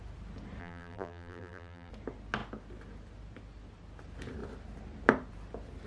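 Thin wooden spatula stirring whipped cream in a ceramic bowl, with soft scraping and irregular clicks and knocks against the bowl; the loudest knock comes a little after five seconds in.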